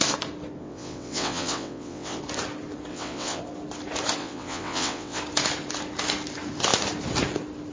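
Paper banknotes being handled in the hand: an irregular run of crisp snaps and rustles as the bills are fanned out and flicked.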